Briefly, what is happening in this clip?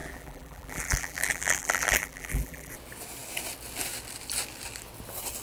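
A spoon digging into a wedge of watermelon, crunching and crackling through the wet flesh, with scratchy rustling and a few sharp clicks.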